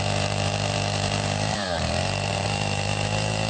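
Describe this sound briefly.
Stihl 070 two-stroke chainsaw running at high revs while ripping a pine log lengthwise. Its engine note dips sharply now and then and recovers.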